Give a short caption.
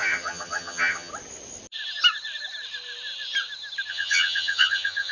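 Tropical rainforest ambience.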